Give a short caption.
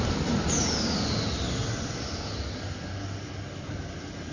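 Toilet-paper and kitchen-towel converting line running: a steady machine rumble.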